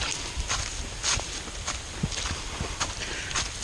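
A hiker's footsteps on a woodland trail while walking uphill: soft, uneven footfalls.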